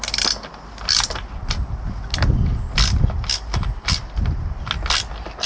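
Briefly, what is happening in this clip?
Hand ratchet wrench clicking as bolts holding a motorcycle's rear grab rail are wound out.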